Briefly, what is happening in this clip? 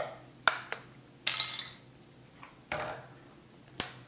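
Light clicks and clinks of kitchen utensils being handled over a mixing bowl: a measuring spoon and a small bottle.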